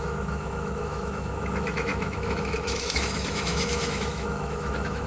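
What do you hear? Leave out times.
Bench drill press running, its twist drill bit cutting into orange PVC pipe.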